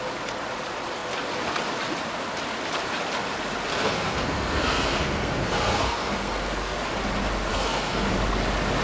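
River rapids rushing: a steady roar of white water that grows a little louder and deeper from about halfway through.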